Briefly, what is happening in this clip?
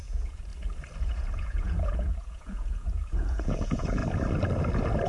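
Scuba diver breathing through a regulator underwater.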